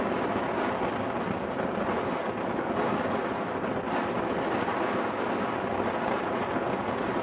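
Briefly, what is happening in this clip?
Steady rush of airflow over the microphone of a camera mounted on a hang glider's wing in flight, a constant wind roar with no engine.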